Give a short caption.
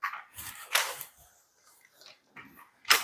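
Flat mop with a plastic frame worked over a ceramic tile floor: about five short scraping swishes and knocks, separated by quiet gaps.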